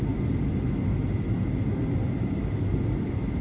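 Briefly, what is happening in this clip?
Steady cabin noise of a Boeing 737-800 airliner in flight.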